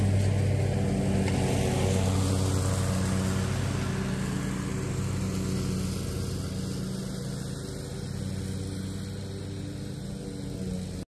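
Zero-turn riding mower's engine running steadily while the mower drives away, slowly fading. The sound cuts off abruptly near the end.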